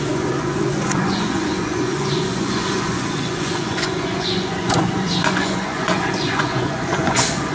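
Steady low background hum with a few short, faint clicks and ticks scattered through it.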